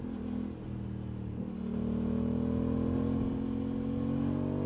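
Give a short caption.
Aprilia Tuono 660's parallel-twin engine under way. Its pitch climbs several times as the bike accelerates and falls off between climbs as the throttle is closed.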